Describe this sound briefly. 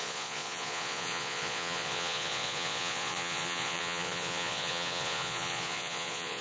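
Homemade cord-making machine running steadily: a motor under a sewing-machine table drives a belt, pulleys and a shaft that spins the cord spindle, giving a continuous mechanical whirr and rattle.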